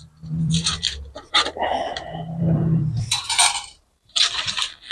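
A metal spatula scraping and clinking against a steel smoker grate as a meatloaf is lifted off. A few light crinkles come from an aluminium foil pan.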